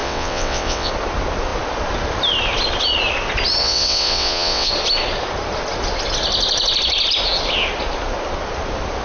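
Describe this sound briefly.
Songbirds singing: short downward chirps, often in quick runs of two or three.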